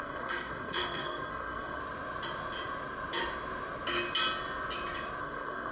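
Light clinks and taps of kitchen utensils and dishes being handled at a counter: about ten short knocks at uneven intervals, over a steady faint hum.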